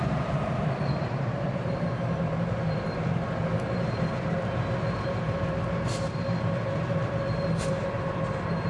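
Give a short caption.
Several EMD MP15 switcher locomotives' diesel engines working hard under load as they push a long freight train, a steady low drone with a steady whine above it. A thin high squeal from the rails comes and goes.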